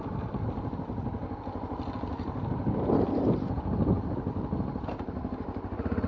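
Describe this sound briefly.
Dual-sport motorcycle engine running, heard from the rider's helmet camera.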